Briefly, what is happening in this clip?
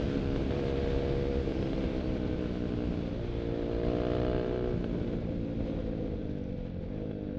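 Dirt bike engine heard up close from on the moving bike, revving up through the gears: the pitch climbs.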